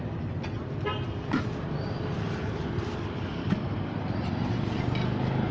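Roadside street ambience with steady traffic hum. A brief horn toot comes just after half a second in, then a sharp loud clack, and a smaller knock follows about two seconds later.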